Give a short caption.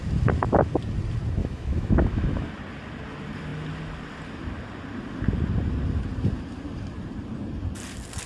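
Wind buffeting the camera microphone in irregular gusts.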